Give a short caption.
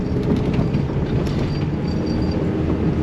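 Cabin sound of a 2011 Volkswagen Sharan with a 2.0 diesel engine, driven slowly over a rough, potholed road as a suspension test: the engine runs steadily under a rumble of tyres and suspension. Many short knocks come through as the wheels hit the bumps.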